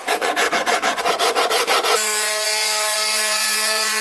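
Quick back-and-forth rubbing strokes on an end-grain wooden cutting board, about seven a second. A little over two seconds in this gives way abruptly to a Ryobi electric sander running steadily on the board, a constant pitched whine.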